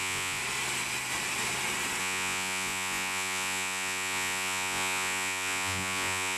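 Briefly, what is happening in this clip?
Large vertical band sawmill running and cutting wadang timber as the carriage feeds a plank through the blade: a steady, even noise of the blade in the wood.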